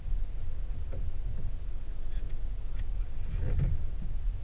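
Steady low rumble of a small boat under way at trolling speed, motor and hull together, with a few light knocks about three seconds in.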